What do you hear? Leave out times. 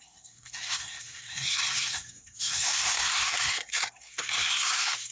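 RC off-road truck driving in about six short bursts of throttle, its tyres scrabbling and crunching over loose dirt and twigs.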